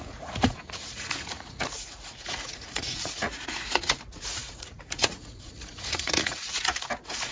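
Paper pages of a handmade junk journal being turned and handled: soft rustling and crinkling of paper with a few light clicks and taps.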